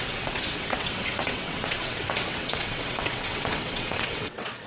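Water splashing and trickling in a courtyard fountain: a steady hiss scattered with small drip-like ticks, which cuts off about four and a half seconds in.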